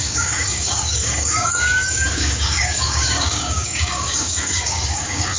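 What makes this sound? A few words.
siren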